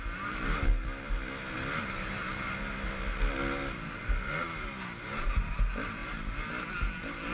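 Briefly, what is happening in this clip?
Honda CRF250 dirt bike's four-stroke single-cylinder engine heard from on the bike, running hard under changing throttle, its pitch rising and falling with each shift and roll-off. Frequent low thumps mix in with the engine.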